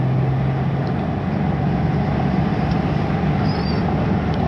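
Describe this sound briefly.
Car engine and tyre noise heard from inside the cabin while driving.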